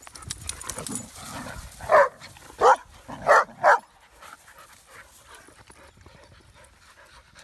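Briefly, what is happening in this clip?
Dogs barking.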